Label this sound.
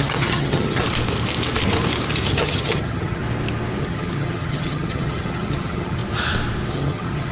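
shampoo lather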